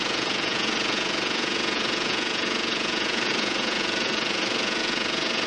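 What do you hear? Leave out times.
A 70mm film projector running: a steady mechanical whir and clatter.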